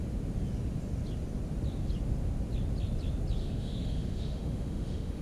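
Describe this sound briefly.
Steady low outdoor rumble with small birds chirping and trilling now and then throughout.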